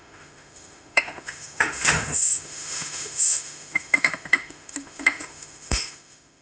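Bottle cap being levered against a hand-forged railroad-spike bottle opener: scattered metal clicks and scraping, two short hisses, and one sharp click near the end as the cap comes off.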